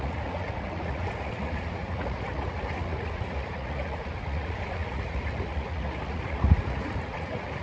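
Shallow river flowing past, a steady rush of running water. A single short low thump comes near the end.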